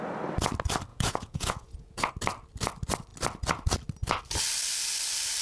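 A run of about a dozen sharp, uneven knocks over about four seconds, each with a slight ring. Then a steady high hiss starts suddenly, a little before four and a half seconds in.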